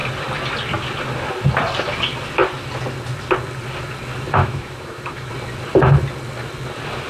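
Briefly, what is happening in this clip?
Bathwater sloshing and splashing as a fully clothed person shifts about lying in a filled bathtub, with a handful of short sharp splashes.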